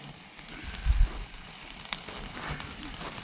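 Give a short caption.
Steaks sizzling on a grill grate over an open wood fire: a steady hiss.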